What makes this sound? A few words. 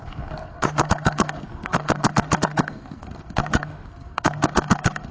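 paintball marker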